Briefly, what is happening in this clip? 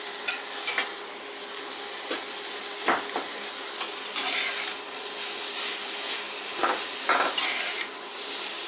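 Vegetables and boiled pasta sizzling in oil in an aluminium kadai while being stirred and tossed with a metal slotted spatula, with irregular scrapes and knocks of the spatula against the pan.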